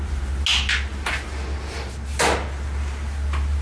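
A few sharp plastic clicks and taps as the exfoliant container is opened and product is dispensed onto gloved hands. The two loudest come about two-thirds of a second in and a little before halfway.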